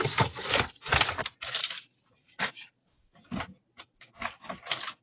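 Rustling of paper and card as cross-stitch kit packs are handled and set down on a desk, then a few scattered light knocks and taps as a binder of kits is fetched.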